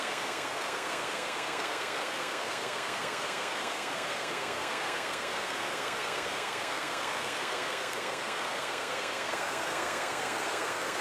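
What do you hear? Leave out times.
Rushing water from a waterfall or fast mountain stream: a steady, even rush with no break.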